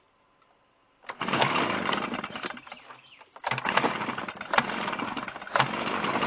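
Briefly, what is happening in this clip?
Stihl BR 350 backpack blower's two-stroke engine being pull-started on choke. It fires in two short bursts that die away.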